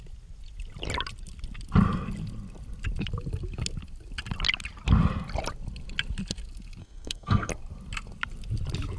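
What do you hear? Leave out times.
Underwater sound picked up by a camera in the sea.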